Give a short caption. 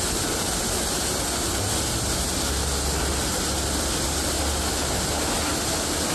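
Robowash LK101KP touchless car wash running: a steady pump hum with the hiss of water jets spraying the car.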